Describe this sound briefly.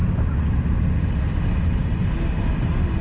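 Steady low rumble of a TGV Duplex high-speed train running, heard inside the passenger car.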